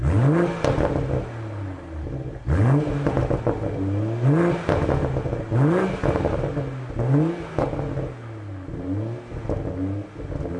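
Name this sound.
car exhaust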